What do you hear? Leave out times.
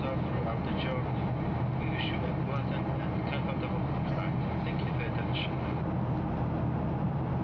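Steady drone of a Boeing 737-500's CFM56-3 turbofans and the airflow around the fuselage, heard inside the cabin during the climb.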